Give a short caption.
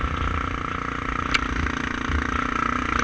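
Kawasaki KLR650's single-cylinder engine running steadily under load as the motorcycle climbs a rough gravel track, with low wind rumble on the microphone and a few sharp clicks from stones.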